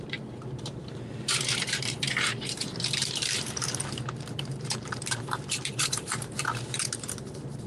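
Graphite pencil scratching over thin tracing paper in quick, irregular strokes, with the paper rustling under the hands. It starts about one and a half seconds in and stops shortly before the end.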